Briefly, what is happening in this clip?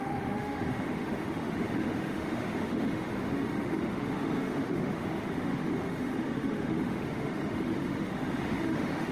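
Ex-Tokyo Metro 05 series electric commuter train running, heard inside the passenger car: a steady rumble of wheels on rail.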